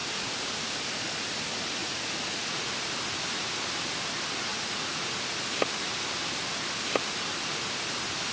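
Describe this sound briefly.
Steady running water of a stream.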